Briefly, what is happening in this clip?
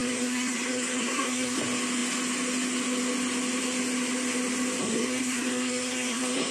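Electric countertop blender beating liquid cake batter of eggs, sugar, milk and oil, its motor running at a steady high speed.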